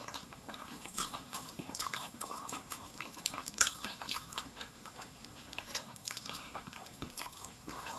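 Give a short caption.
Close-miked chewing of chicken biryani eaten by hand: a steady run of wet mouth sounds and small clicks.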